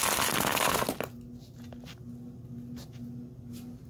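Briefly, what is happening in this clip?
A hand scrunching and stirring a pile of dry dirt, lint, confetti, plastic gems and coins: crunching and crinkling in quick bursts, with two pauses.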